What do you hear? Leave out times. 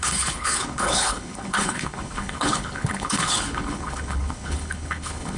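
Metal ladle knocking and scraping against an aluminium wok while stirring chicken curry.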